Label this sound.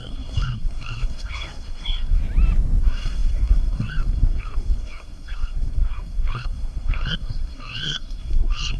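predator call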